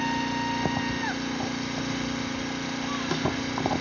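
A steady low hum like a small motor running, with a held pitched tone at the start that lasts just over a second and drops in pitch as it ends. A few faint clicks come near the end.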